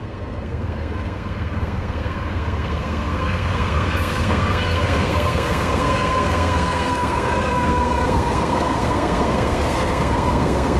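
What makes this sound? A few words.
freight train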